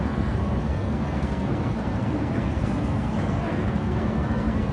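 MTR Kwun Tong Line metro train on an underground station platform: a steady low rumble with a faint hum.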